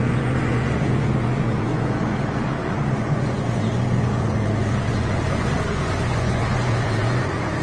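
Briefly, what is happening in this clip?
Backhoe loader's diesel engine running steadily under work.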